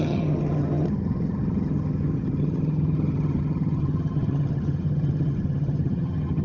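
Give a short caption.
Motorcycle engine running as it is ridden, heard onboard with wind rush.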